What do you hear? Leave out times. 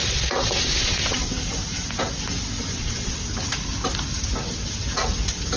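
Vegetables stir-fried in a wok.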